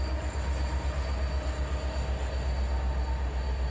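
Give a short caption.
Empty coal hopper cars rolling past, wheels clattering and clanking over the rail.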